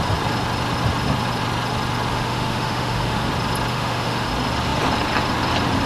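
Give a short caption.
Police SUV's engine running as it drives off slowly: a steady low hum under an even wash of street noise.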